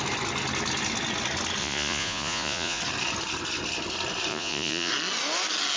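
Pontiac GTO V8 exhaust running steadily at idle, then revved near the end, its pitch climbing.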